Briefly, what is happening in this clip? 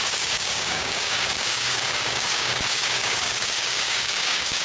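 Two whips cracked in a fast, even rhythm, imitating a horse's hoofbeats as it goes through its gaits.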